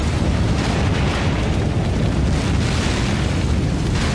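Explosion sound for the Space Shuttle Challenger's breakup: a deep, continuous rumble with crackling through it, holding at an even loudness.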